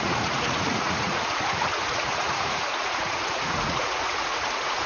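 Rushing water of a stream: a steady, even hiss.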